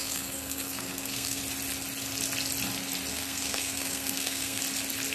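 Masala-coated okra pieces deep-frying in hot oil in a kadai: a steady sizzle with scattered small crackles, fresh pieces having just been dropped into the oil.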